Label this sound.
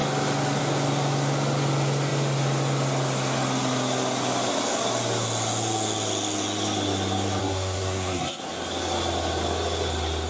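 truck engine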